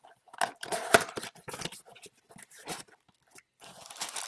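Cardboard card box being torn open by hand, with bursts of tearing and crinkling, the loudest about a second in and again near the end.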